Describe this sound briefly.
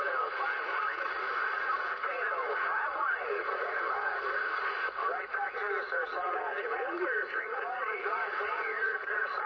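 Lower-sideband voice traffic received on a Uniden Bearcat 980SSB CB radio on channel 38, heard through its speaker: several distant stations talking over one another, garbled, over a steady band hiss.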